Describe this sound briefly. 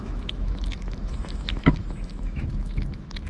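Kittens chewing and smacking on wet cat food close to the microphone, with many small wet clicks. A few sharp knocks stand out.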